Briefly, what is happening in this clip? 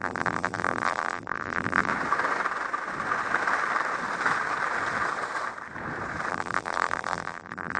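Volkl Kink skis sliding and scraping over firm, chunky snow, a steady rasp that swells and eases with the turns and breaks off briefly several times.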